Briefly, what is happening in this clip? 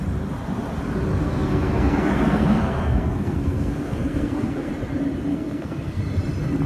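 JR Hokkaido 731 series electric multiple unit rolling along the platform.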